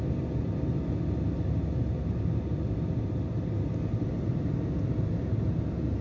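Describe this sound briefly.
Jet airliner cabin noise during the climb after takeoff: a loud, steady low rumble of engines and airflow heard from a window seat over the wing, with a few faint steady hums above it.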